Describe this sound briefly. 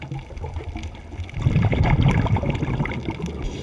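Scuba diver breathing through a regulator underwater.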